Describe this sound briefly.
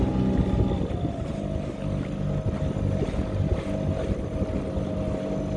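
Small Mercury outboard motor running on a dinghy under way.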